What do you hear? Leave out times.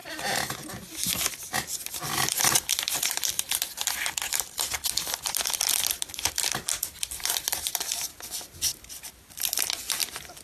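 Foil wrapper of a Pokémon booster pack crinkling and crackling as it is handled and cut open across the top with scissors.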